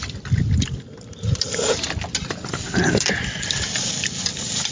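Metal spoon clinking and scraping on a plate while rice and fish are eaten: scattered light clicks over a low rumble.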